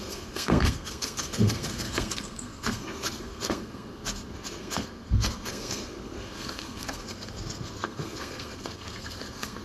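A cat batting and clawing at the string of a wand toy on the fabric arm of an armchair: scattered light taps, scratches and rustles, with a soft thump about half a second in.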